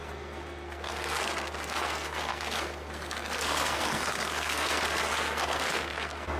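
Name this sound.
car chime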